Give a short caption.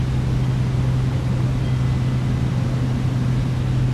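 A steady low mechanical hum over a faint background hiss.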